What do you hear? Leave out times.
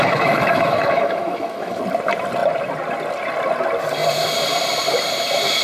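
Scuba diver breathing through a regulator underwater.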